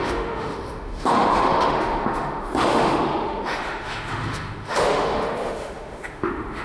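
Tennis rally: racket strings striking the ball four times, about two seconds apart, each crack trailing off in the echo of a large indoor hall; the loudest comes a little under three seconds in.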